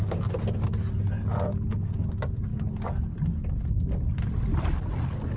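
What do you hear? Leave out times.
Steady low rumble on a small boat at sea, with scattered knocks and rustles as a landing net is handled and a big skate is laid on the deck.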